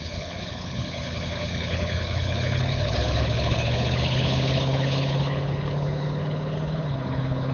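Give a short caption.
Hot rod engines accelerating past one after another. The first car's engine note climbs in steps as it pulls away through the gears.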